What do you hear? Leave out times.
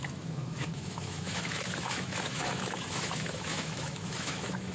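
Fine dry sand dust squeezed, crumbled and let fall by hand into a plastic tub: a steady soft hiss of falling grains with many small crackles, over a low steady hum.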